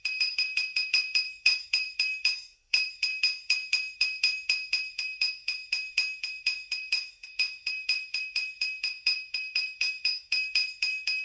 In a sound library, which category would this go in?
Sound effects > Other